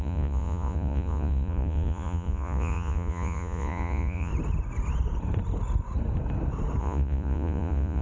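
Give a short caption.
Radio-controlled off-road truck driving across grass, heard from a camera mounted on it: a steady low rumble of the drivetrain, tyres and wind on the microphone.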